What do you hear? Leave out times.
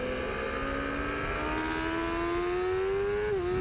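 Racing engine heard onboard during a lap of a race circuit, over a steady rush of wind and road noise.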